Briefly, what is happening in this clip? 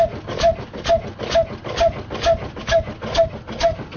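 Old Indian-made copy of a Ruston horizontal engine with a big flywheel, running steadily.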